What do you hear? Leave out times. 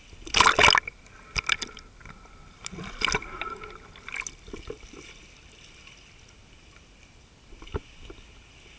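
Sea water sloshing and splashing around a camera moving in and out of the water at the surface, with several loud splashes.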